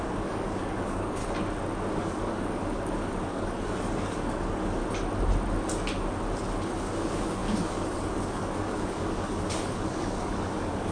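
Steady background noise with a low hum, and a few faint ticks.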